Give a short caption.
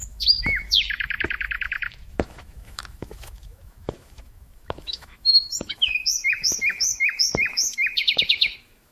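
Songbird singing.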